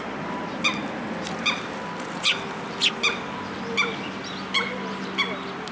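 Eurasian tree sparrows chirping: about eight short, sharp chirps at irregular intervals.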